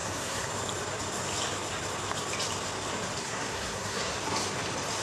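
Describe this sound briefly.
A steady rushing hiss, like running water.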